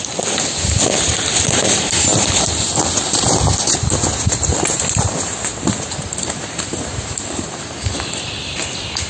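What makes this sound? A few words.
footsteps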